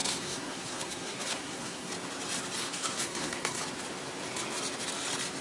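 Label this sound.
paper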